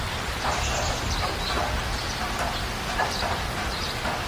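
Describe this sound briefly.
Night insects calling in short, repeated pulsed trills over a steady background hiss, with a few falling chirps among them.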